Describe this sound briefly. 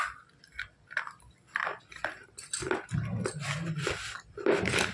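Soft white slate pencil being bitten and chewed close to the microphone: irregular crisp crunches and mouth sounds.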